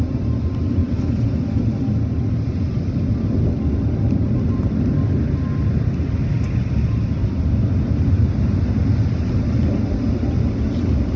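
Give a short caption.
Automatic car wash brushes and water spray working over the car's body, heard muffled from inside the cabin as a steady low rumble that grows slightly louder.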